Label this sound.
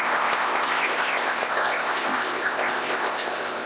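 applause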